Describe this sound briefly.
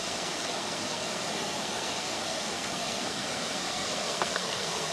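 Small forest mountain brook rushing steadily, its water splashing over a low weir and running down across stones.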